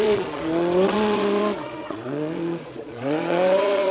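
Formula Offroad buggy's engine revving hard in repeated surges as the buggy climbs a steep dirt hill under full load. The revs climb, fall away and climb again several times. There is a sharp bang about a second in.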